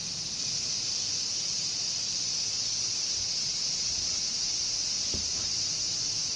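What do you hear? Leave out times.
Steady high-pitched insect chorus, unbroken throughout.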